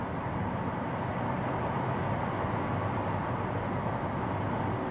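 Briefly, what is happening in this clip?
Steady road noise of a car driving on a freeway, heard from inside the cabin: an even hum of tyres and engine.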